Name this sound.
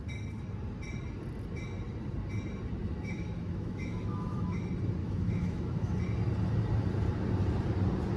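train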